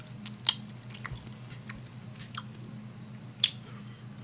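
Close-miked chewing of a mouthful of rice and squid rendang: soft wet mouth clicks and lip smacks every second or so, the sharpest about three and a half seconds in, over a steady low electrical hum.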